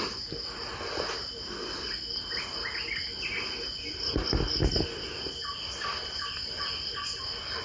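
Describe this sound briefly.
Insects trilling steadily in a high, fast-pulsing drone.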